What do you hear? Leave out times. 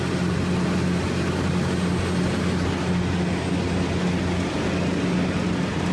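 Diesel engine of a Multiquip DCA180SSV generator set running steadily at about 1800 rpm, its generating speed, with a loud, even low hum.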